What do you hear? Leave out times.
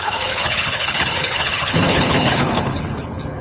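A small car's engine being cranked over by its starter in repeated tries.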